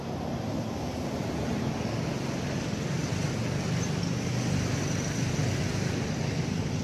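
Steady low rumble of background noise, swelling a little after about two seconds and then holding.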